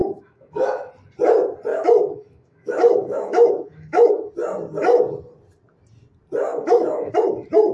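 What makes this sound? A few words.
dog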